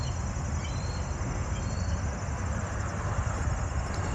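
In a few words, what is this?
insects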